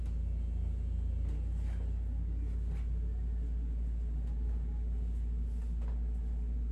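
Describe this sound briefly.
Steady low hum of a room air-conditioning unit.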